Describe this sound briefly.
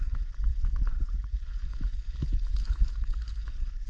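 A steady low rumble on the camera microphone, with irregular sharp clicks and ticks scattered through it.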